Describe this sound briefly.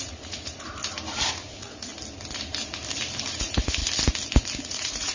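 Ajwain (carom seeds) being added to the amla and stirred in: scattered small clicks and crackles.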